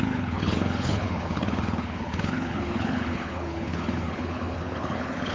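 A small engine running steadily at idle.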